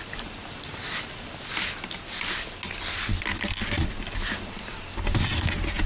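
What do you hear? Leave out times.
Cats eating from a dish.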